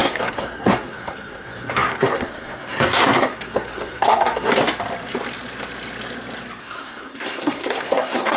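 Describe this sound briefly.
Dishes being washed by hand under a running kitchen faucet: a steady stream of water into a stainless-steel sink, with irregular clinks and clatters of dishes and cutlery knocking together and against the sink.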